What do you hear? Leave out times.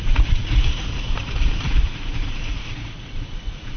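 Low, steady rumble of wind and movement with scattered knocks.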